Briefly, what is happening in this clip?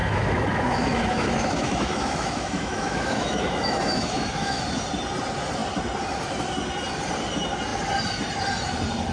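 Two passenger trains rolling past in turn. First a Metra bilevel commuter train's coaches go by and fade away.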